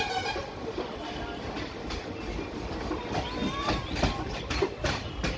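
Passenger train running along the track, heard from aboard a moving coach: a steady rumble with the wheels clattering over rail joints in uneven knocks.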